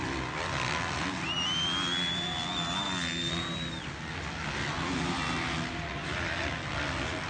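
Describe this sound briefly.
Motocross dirt bikes racing, several engines revving up and down as they pass.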